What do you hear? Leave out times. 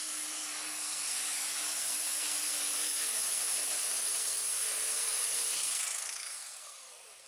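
Heavy super stock pulling tractor, a New Holland 8260, running flat out under load on its turbocharged diesel, with a steady high-pitched turbo whine over the engine.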